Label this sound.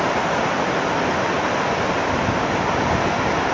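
sluice water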